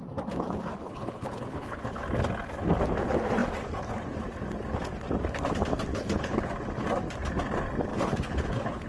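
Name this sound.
toboggan sled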